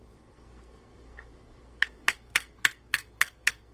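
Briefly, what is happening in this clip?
Dead blow hammer tapping the handle pin back into a D.A.M. Quick 441N spinning reel, seating the pin.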